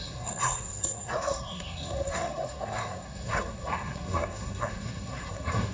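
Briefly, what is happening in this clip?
Dogs barking and yipping in short, repeated high calls.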